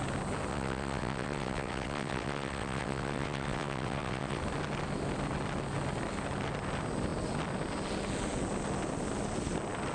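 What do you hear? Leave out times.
Electric motors and propellers of an FPV RC aircraft heard through its onboard camera: a steady running drone whose pitch steps up and down several times as the throttle changes, with wind rushing over the microphone and a thin high whine.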